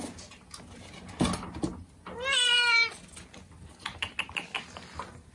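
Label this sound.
cat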